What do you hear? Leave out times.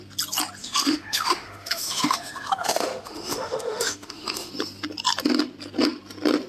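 Hard clear ice being bitten and chewed: a steady run of sharp, crackling crunches.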